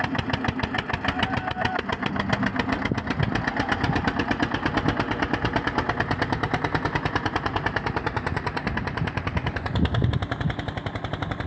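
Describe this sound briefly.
Eicher 241 tractor's single-cylinder diesel engine running under load as it pulls a trolley full of sand, with a rapid, even exhaust beat.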